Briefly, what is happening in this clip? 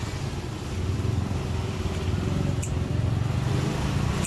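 Street traffic: a motor vehicle engine running nearby with a steady low rumble, and a few faint clicks over it.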